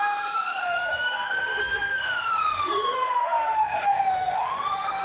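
Several fire truck sirens wailing at once. Their pitches rise and fall slowly and cross one another, over steady held tones.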